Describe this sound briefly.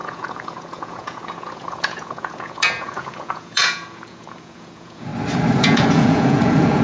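A pot of stew simmering quietly.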